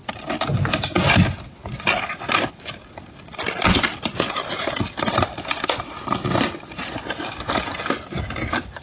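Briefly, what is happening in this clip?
A cardboard box and its plastic insert handled and opened by hand: papery rustling, scraping and small clicks and taps in irregular bursts, louder a few times.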